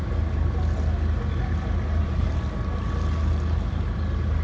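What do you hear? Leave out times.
Diesel engine of a small wooden fishing boat running steadily under way at low speed, a low, even chugging hum.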